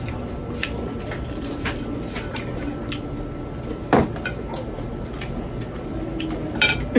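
Tableware clatter while eating: light clicks and taps of wooden skewers, drinking glasses and a plate on a wooden table, with one sharp knock about four seconds in and two more near the end.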